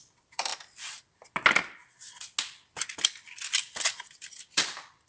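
Yellow-handled hand scraper scraping the old wooden lantern frame in short, irregular strokes, about a dozen of them, stopping just before the end.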